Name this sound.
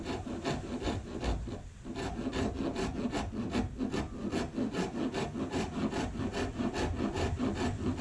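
rasp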